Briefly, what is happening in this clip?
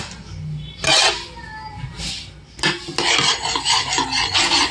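Metal spoon stirring and scraping thick champorado (chocolate rice porridge) against the sides of a ceramic bowl. It comes in several spells of quick rasping strokes, with sharp clinks of the spoon on the bowl in between.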